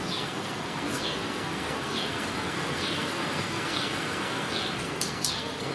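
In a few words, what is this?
bird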